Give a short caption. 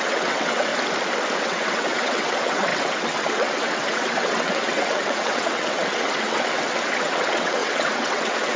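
A small forest river flowing steadily over rocks: a continuous rushing and babbling of water, even in level.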